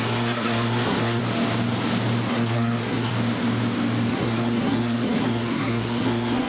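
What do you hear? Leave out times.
Rush of waves and wind on the microphone as a Sea Ray 420 Sundancer cruiser runs through the surf.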